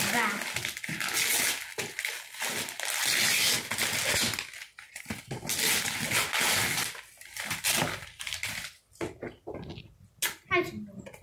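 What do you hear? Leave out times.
Gift-wrapping paper being torn and crumpled by hand in repeated rustling bursts.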